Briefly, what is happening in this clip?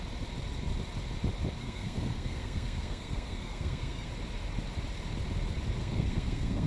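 Wind buffeting the microphone in uneven gusts, over the steady low running of an Irish Rail 22000 Class diesel railcar standing at the platform, with a faint steady high whine.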